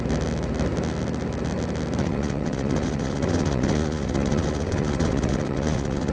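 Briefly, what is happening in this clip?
Steady drone of idling diesel trucks and trailer refrigeration units.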